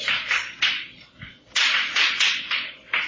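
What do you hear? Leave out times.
Chalk writing on a blackboard.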